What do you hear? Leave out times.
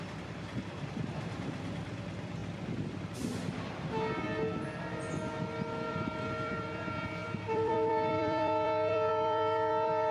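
WDP4D diesel-electric locomotive with its EMD two-stroke engine, hauling an express, approaching at speed.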